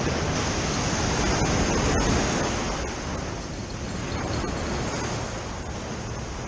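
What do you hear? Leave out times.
Ocean surf washing against the foot of a rocky seawall.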